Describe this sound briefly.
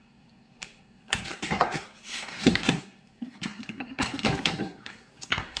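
Metal parts of a diesel car's starter motor being handled: irregular clicks, knocks and short scrapes as the drive-end housing and its planetary reduction gears are turned and fitted together by hand, with a faint steady hum underneath.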